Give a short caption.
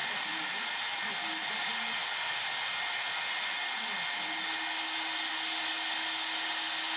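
CNC router spindle running steadily at high speed, its engraving bit milling isolation traces into a copper-clad circuit board, with a constant high whine over the cutting noise.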